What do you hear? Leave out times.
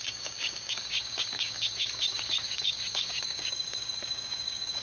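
Strawberry poison frogs calling.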